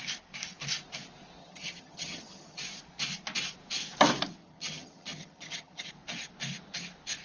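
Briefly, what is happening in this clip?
Acid brush stroking thinned epoxy onto the bare wood of an engine box.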